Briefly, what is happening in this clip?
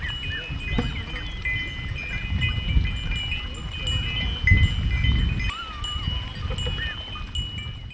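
A flock of goats and sheep milling about, with a few brief calls over a low rumbling noise and a steady high-pitched ringing.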